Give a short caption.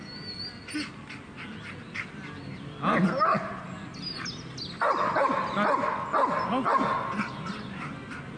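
A Malinois-type dog barking.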